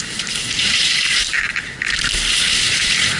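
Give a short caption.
Skis scraping and hissing over snow during a downhill run, the sound swelling and fading in loudness.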